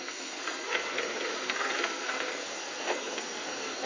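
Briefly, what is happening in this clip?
Metal clinks and ticks from handling a four-jaw wood lathe chuck, its T-handle chuck key and a small metal drive center.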